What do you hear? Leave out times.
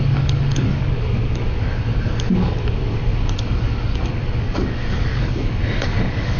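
Computer keyboard keys clicking: a scattered handful of single keystrokes, spaced irregularly, over a steady low hum.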